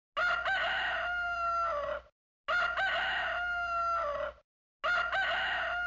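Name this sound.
rooster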